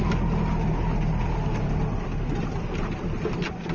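A vehicle engine running steadily with a low hum that eases off slightly after about two seconds, with a few light clicks over it.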